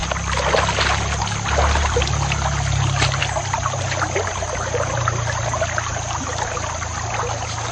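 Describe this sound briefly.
Shallow river flowing, with repeated splashing and dripping as clothes are scrubbed and rinsed in it and a wet cloth is lifted out, water pouring off it.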